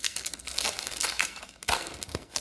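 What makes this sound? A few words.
foil wrapper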